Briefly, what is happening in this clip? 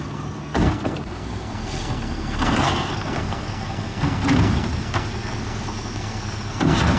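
Natural-gas automated side-loader garbage trucks at work: the engine and hydraulics run steadily while the side arm lifts and tips carts. Carts bang against the hopper and arm many times, with sharp bangs and bursts of noise throughout.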